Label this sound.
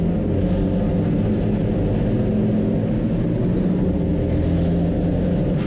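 truck engine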